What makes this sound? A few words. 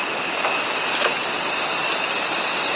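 insects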